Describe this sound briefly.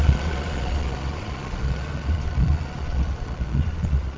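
Wind buffeting the camera's microphone in irregular low rumbling gusts, over the steady low hum of a vehicle engine running.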